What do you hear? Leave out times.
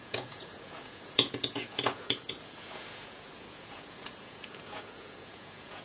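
Hobby knife blade clicking against the hard plastic of a LEGO pneumatic switch body as it is trimmed.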